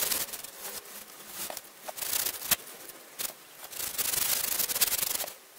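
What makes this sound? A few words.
rubbing on wood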